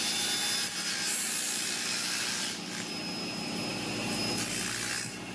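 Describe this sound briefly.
Table saw with an 80-tooth crosscut blade running steadily while making 45-degree mitre cuts in walnut on a crosscut sled.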